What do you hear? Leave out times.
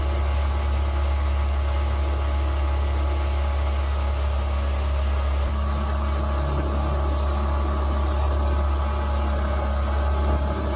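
Mud Skipper surface-drive mud motor running steadily at speed under way, over a steady rush of water spray and wind.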